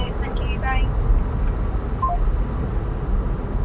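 Steady low road and engine rumble inside a car cabin at motorway speed, with a short faint beep about two seconds in.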